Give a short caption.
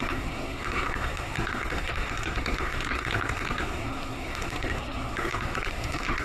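Continuous fast typing on a KBD67 Mkii 65% mechanical keyboard with lubed Gateron Yellow linear switches, a brass plate and PBT keycaps: a dense run of keystroke clacks.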